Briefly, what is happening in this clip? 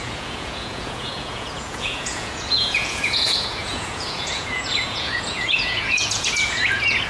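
A nightingale and other songbirds singing in a run of short, varied phrases and trills, over a steady background hiss.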